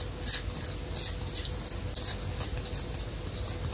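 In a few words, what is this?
slime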